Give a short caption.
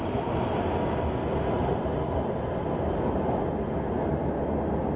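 Santiago Metro CAF AS-14 electric train running with a steady rumble.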